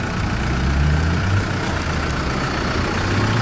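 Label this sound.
4x4 engine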